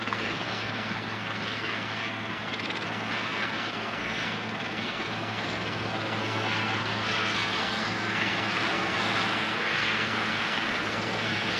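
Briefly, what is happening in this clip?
Helicopter in flight: a steady drone of engine and rotor with a low hum beneath, growing gradually louder as it comes in to land on a platform's helideck.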